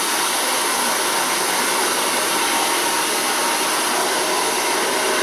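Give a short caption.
Hand-held hair dryer running steadily as it blows on a person's hair.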